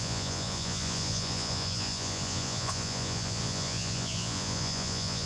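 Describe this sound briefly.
Steady high-pitched drone of insects, crickets or cicadas, with a few short faint chirps scattered through it.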